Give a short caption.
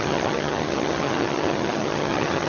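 Fountain water splashing.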